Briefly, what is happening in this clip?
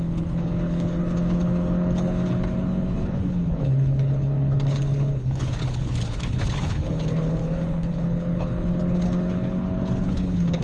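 Cabin sound of a Volvo rally car at speed on gravel: the engine runs hard at a held pitch that steps down and back up several times with gear changes. Loose stones crackle and rattle against the underbody throughout.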